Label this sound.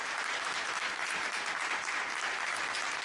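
applause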